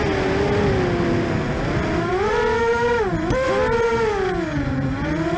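ImmersionRC Vortex 250 Pro racing quadcopter's brushless motors and propellers whining, recorded on board. The pitch sinks and climbs with the throttle, dropping sharply and snapping back up about three seconds in, then dipping again about four and a half seconds in before rising near the end.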